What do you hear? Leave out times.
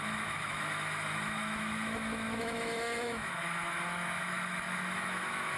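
Open-wheel single-seater race car engine heard onboard at racing speed.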